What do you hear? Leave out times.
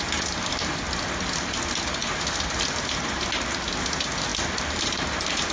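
Heavy typhoon rain.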